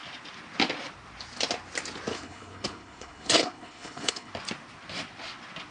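Chrome trading cards and thin plastic penny sleeves being handled: faint, scattered rustles and clicks as cards are slid into sleeves. The loudest come about a second in and again about three and a half seconds in.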